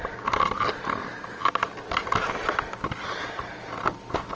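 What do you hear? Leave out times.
Skink chewing soft meat-and-vegetable food: irregular small wet clicks and smacks of its jaws.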